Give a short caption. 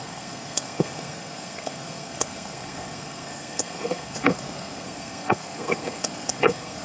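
Scattered clicks of a computer mouse.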